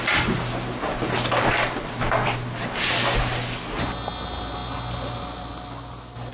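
A paper envelope being opened and its contents slid out: several short paper rustles, the longest about two and a half seconds in, then only a faint hum.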